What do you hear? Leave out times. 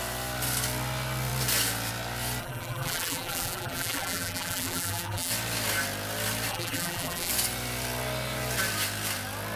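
Petrol brush cutter running while swung through tall grass and weeds. Its engine note rises and falls, and there are repeated short rasping sounds as the cutting head hits the vegetation.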